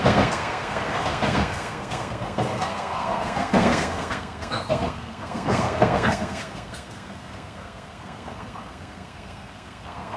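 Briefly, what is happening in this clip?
Running noise of an E8 series Shinkansen train, heard from inside the passenger car.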